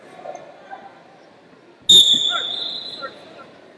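A referee's whistle blown once about two seconds in: a sharp, high, steady tone that lasts over a second and fades, stopping the wrestling. Faint arena hubbub around it.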